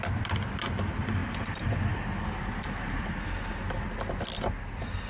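Socket ratchet clicking in short, irregular strokes as it runs down the mounting bolt of a power steering reservoir, with a louder clink near the end.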